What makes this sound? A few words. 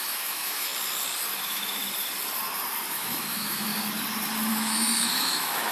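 insects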